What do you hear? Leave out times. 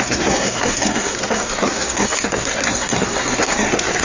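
Footsteps of many runners crunching on a gravel track as they run past: a dense, irregular patter of steps.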